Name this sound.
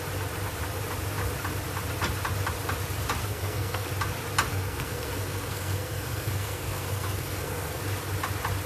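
kitchen hum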